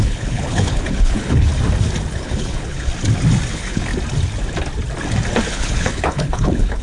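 Wind and water noise on an open boat, with wind buffeting the microphone in low irregular thumps. A few light clicks and taps in the second half as a hook is worked out of a small fish by hand.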